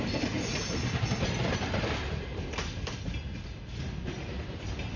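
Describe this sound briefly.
Passenger coaches rolling past at close range, their wheels clattering rhythmically over rail joints.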